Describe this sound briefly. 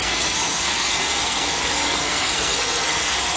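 Band sawmill running steadily, its blade sawing lengthwise through a large mahogany log.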